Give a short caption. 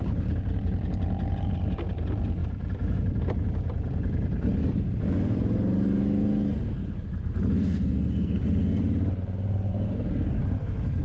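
Can-Am Renegade 800 quad's V-twin engine running close up, ticking over steadily and revved up several times.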